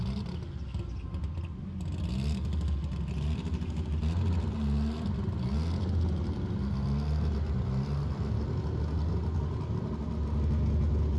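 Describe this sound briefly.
Drag race car's engine blipped in short revs.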